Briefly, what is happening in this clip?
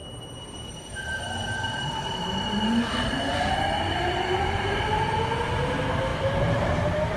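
A rubber-tyred Sapporo Subway Namboku Line train pulling away.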